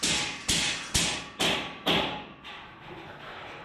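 Hammer blows on a building site: six sharp knocks about two a second, each ringing briefly, which then stop.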